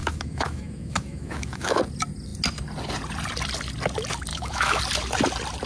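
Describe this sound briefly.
Digging in stony dirt with a small hand tool: irregular sharp scrapes and knocks as the tool and pebbles strike, with dirt being scooped into a plastic gold pan.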